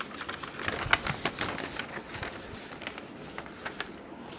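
Paper rustling and crackling as a textbook's pages are handled and turned: a cluster of small crackles in the first couple of seconds, then fainter, scattered ticks.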